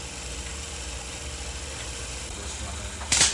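Steady low hum, with a single sharp click about three seconds in.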